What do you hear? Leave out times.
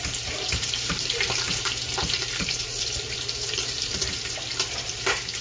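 Bacon frying in grease in the pot of a Ninja Foodi Possible Cooker Pro: a steady sizzling hiss, with scattered sharp pops and clicks.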